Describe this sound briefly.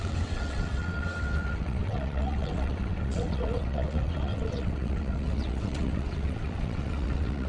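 Small dump truck's engine running steadily while its tipper bed is raised to unload soil, with faint voices in the background.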